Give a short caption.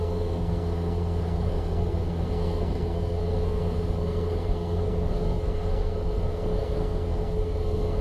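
Motorboat engine running steadily at low speed, just above idle.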